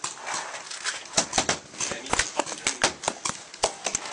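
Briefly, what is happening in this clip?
Paintball markers firing.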